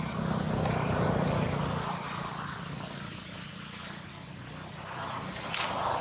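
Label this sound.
engine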